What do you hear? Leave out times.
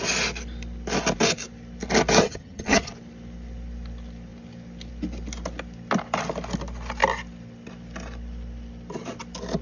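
A white plastic scraper scraping and scooping soft frost buildup off the inside walls and floor of a freezer, in irregular scraping strokes.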